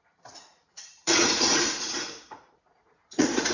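Dishes and pots clattering and knocking together while being washed at a kitchen sink, in several loud spells. The longest lasts about a second.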